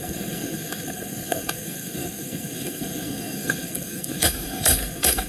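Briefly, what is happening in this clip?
Machete striking bamboo poles.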